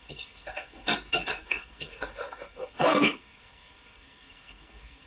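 A metal fork clicks and scrapes against a plate as noodles are gathered, then a single short, loud cough a little over two and a half seconds in.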